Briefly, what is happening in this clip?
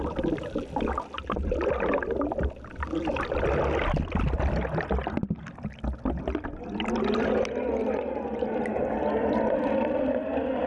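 Action camera in a waterproof housing knocked and handled on a fishing boat's deck, many sharp knocks over a low steady hum.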